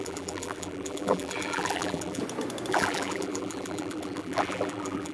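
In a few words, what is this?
fish splashing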